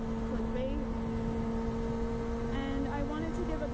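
The inline-four engine of a 2006 Kawasaki ZX-6R 636 running at a steady cruising speed, an unchanging engine tone under heavy wind noise on the helmet microphone.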